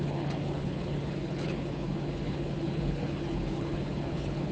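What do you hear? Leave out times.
Cabin noise of an Airbus A320 taxiing, heard from a window seat: its engines give a steady, even drone, with a few faint ticks.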